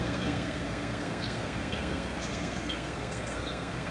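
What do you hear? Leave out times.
Steady background hiss and low hum, with faint, short, high chirps of small birds scattered throughout.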